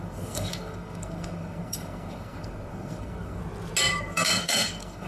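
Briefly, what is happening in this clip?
Metal salad servers clinking against ceramic plates and a salad bowl as salad is served onto a plate.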